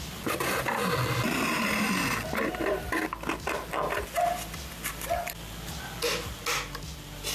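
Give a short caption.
Hand work on a wooden enclosure being covered in carbon-fibre vinyl wrap: irregular rubbing, scraping and light knocks of parts and tools.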